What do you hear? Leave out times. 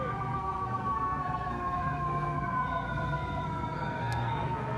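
A fire truck siren wailing, its pitch falling slowly and steadily.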